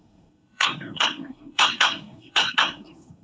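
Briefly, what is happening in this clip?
Marker tip tapping on a writing board as digits and multiplication dots are written: about a dozen sharp, short taps, often in close pairs, with brief gaps between them.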